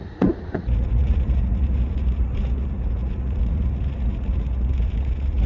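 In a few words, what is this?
vehicle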